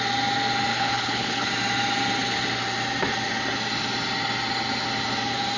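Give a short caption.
CNC milling machine spindle spinning an aluminum pulley while a fixed lathe tool bit turns a crown on its rim.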